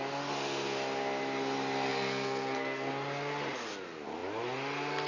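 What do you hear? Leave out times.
An engine running steadily at a constant pitch.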